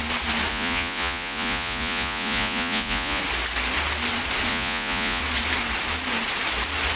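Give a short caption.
Heavy rain falling on a flooded asphalt street and puddles: a steady, dense hiss that does not let up.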